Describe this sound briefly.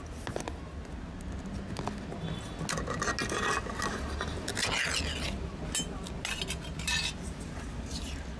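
Clinks, clicks and scraping from a metal tin of wet cat food being handled, opened and spooned out into foam trays. The sounds come in bunches.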